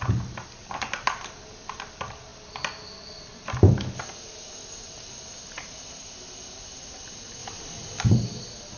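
Vegetable peeler shaving a bar of chocolate into curls in a small enamel pot: faint scratchy strokes and light clicks, with a few soft thumps from handling.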